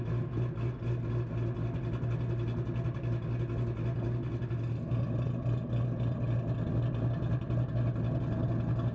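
2013 Mustang GT's 5.0 L V8 idling steadily through an off-road H-pipe with no catalytic converters, stainless straight-through over-axle pipes and stock axle-back mufflers, on a cammed idle tune.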